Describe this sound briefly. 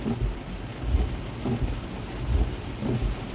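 Heavy rain drumming on a car's roof and windshield, heard from inside the cabin.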